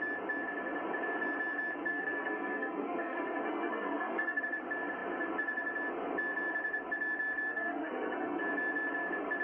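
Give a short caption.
Morse code from the M12 Russian spy station on 14951 kHz, played through a Kenwood R-1000 shortwave receiver: a single tone keyed on and off in dots and dashes over a steady shortwave hiss.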